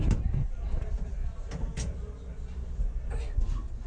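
A few sharp knocks and clatters from handling inside the cab of a parked military truck, over a low rumble.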